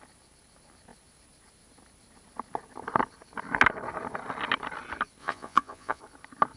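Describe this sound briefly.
Stream water sloshing and gurgling around a camera held half-submerged at the surface of a shallow stony stream, in irregular surges with many sharp clicks and knocks.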